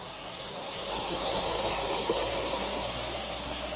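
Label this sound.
tractor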